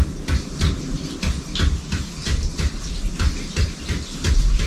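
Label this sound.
pen on paper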